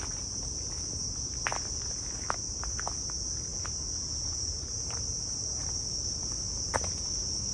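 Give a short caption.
Steady high-pitched insect chorus, a continuous shrill trilling, with the irregular footsteps of someone walking along a nature trail.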